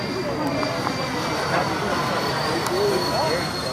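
Four electric ducted fans of a Freewing AL-37 RC model airliner in flight, making a steady high whine that eases slightly lower in pitch, with faint spectator chatter underneath.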